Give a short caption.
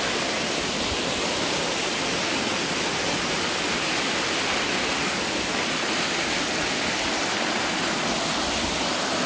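Waterfall rushing.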